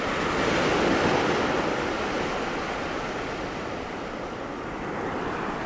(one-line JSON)
{"title": "La Faute-sur-Mer, France - The sea", "date": "2018-05-23 18:00:00", "description": "Recording of the sea during high tide, receiding to low tide. Big but quiet waves.", "latitude": "46.34", "longitude": "-1.34", "timezone": "Europe/Paris"}